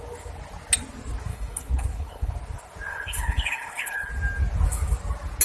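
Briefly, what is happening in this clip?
Light metallic clicks from the gear puller being handled on the crankshaft gear, a few at a time.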